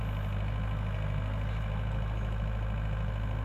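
Diesel engines running at a steady low drone, from a Doosan DX55 excavator raising its boom beside a Thaco dump truck.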